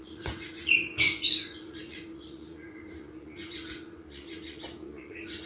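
A metal spatula stirs and scrapes fried onions and ginger-garlic paste in an aluminium pot, with a click just before half a second in and a few sharp, high scrapes soon after. Fainter high chirping sounds follow over a steady low hum.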